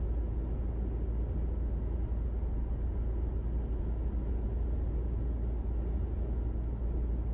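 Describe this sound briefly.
Steady road and tyre noise with a low rumble from a car cruising at highway speed, heard inside the cabin.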